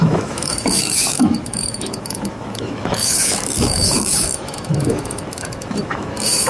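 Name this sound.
fishing reel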